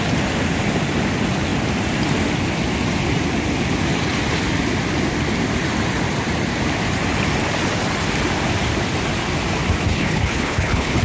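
Whitewater rapids rushing steadily over rock ledges, flowing hard. A few low thumps come near the end.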